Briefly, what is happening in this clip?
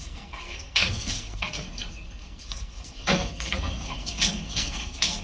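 Alexandrine parrots eating watermelon from a steel bowl: a string of short, irregular clicks and taps as their beaks knock against the metal and bite the wet fruit.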